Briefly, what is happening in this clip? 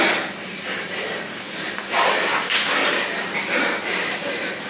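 Two men grappling on a rubber gym floor: bodies, clothing and trainers scuffing and shifting.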